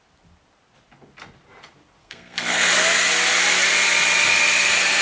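Electric drill driving a screw into the wooden support of the screen rack, running at a steady speed for about three seconds from about two and a half seconds in, after a few faint handling ticks.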